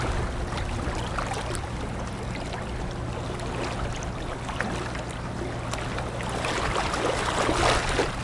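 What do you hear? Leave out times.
Steady low engine drone of the fisheries surveillance ship KN-290 under way, over the rushing wash of its bow wave on the river.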